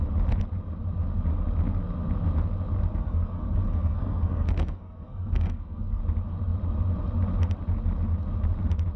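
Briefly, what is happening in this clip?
Wind buffeting the microphone of a camera riding on a racing bicycle, a loud steady rumble with scattered short clicks and knocks.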